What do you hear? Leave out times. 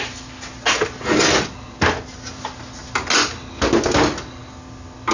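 Sherwood CDC-5030 CD changer's metal chassis and plastic parts being handled on a workbench: scattered clicks and knocks.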